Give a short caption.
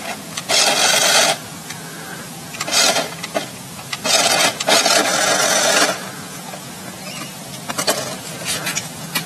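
Toy remote-control car's small electric motor whirring in several short bursts.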